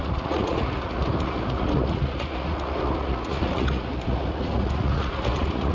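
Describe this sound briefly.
Wind buffeting the microphone of a camera on a moving bicycle: a steady, loud rumble with scattered faint ticks.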